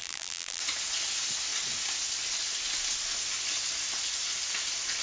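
Cod and red pepper skewer frying in butter in a hot ridged grill pan: a steady, even sizzle. The pan is hot enough that the butter is starting to smoke.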